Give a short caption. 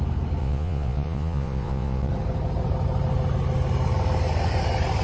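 A 2005 Ram 3500 dually pickup's engine idling steadily, a low even drone.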